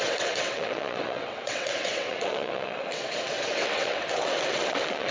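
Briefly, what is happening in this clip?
Paintball markers firing in scattered, irregular sharp pops, several in quick runs, over a steady background hiss.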